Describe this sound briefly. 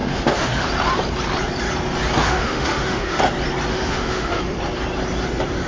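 Eighth-scale electric RC buggies running on a dirt track: a steady mix of high-pitched electric motor whine and tyre noise, with a few sharp knocks along the way.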